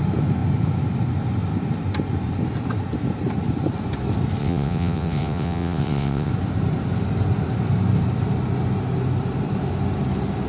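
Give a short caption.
Car running and rolling along a road, heard from inside the cabin: a steady, low-pitched engine and road noise.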